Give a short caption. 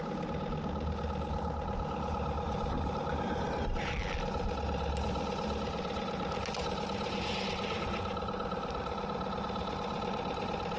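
A boat motor running steadily with an even hum. Two or three short sharp clicks sound over it.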